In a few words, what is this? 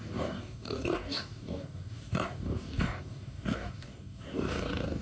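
pig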